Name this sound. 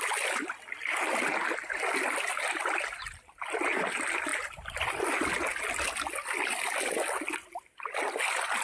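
water splash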